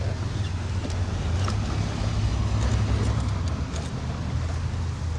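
Steady low engine rumble with a faint hiss and a few light clicks.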